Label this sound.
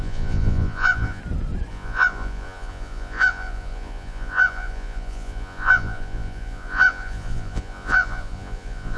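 goose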